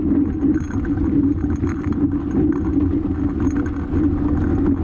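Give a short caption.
Mountain bike descending rocky singletrack, heard on the camera microphone: a steady loud rumble of tyres on dirt and rock, with frequent small rattles and knocks as the bike rolls over stones.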